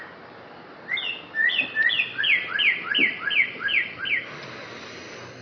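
Northern cardinal singing: a phrase of about ten repeated slurred whistles, about three a second, after two short single notes near the start.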